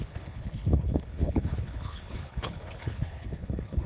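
Wind buffeting the microphone on a small boat at sea, with choppy water slapping against the hull in a few louder low thumps about a second in.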